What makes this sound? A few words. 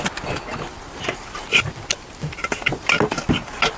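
beer cans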